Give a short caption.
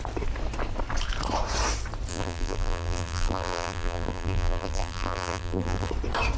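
A man slurping and chewing mouthfuls of spicy instant black bean noodles, with irregular wet smacks and mouth clicks throughout.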